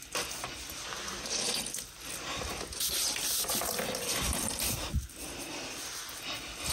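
Water dripping and splashing with wet rubbing and a few small knocks, as the inside of a freezer is washed out by hand.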